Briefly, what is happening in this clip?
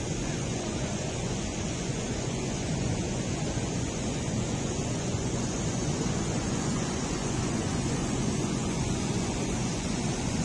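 River water rushing through a rocky gorge: a steady, even rush with a constant high hiss above it.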